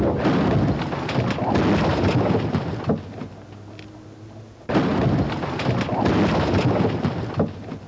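A car rolling over on sand and gravel: two stretches of crashing and scraping with repeated thuds, the second starting abruptly about halfway through.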